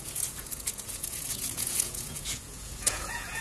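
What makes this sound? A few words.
rooster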